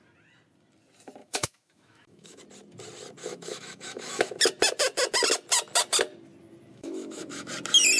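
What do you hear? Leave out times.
Cordless drill driving screws through a wooden cleat into a pine planter side, one screw after another.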